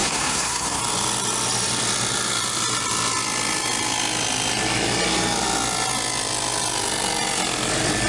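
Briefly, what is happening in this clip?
Table saw cutting dados across an oak plank.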